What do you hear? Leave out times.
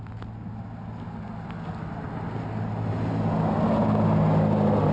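Diesel engine of a loaded Kenworth T800 log truck running as the rig pulls slowly past on gravel.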